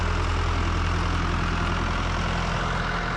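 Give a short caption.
Enter 654 tractor's diesel engine running steadily under load, with a thin whine above the engine note.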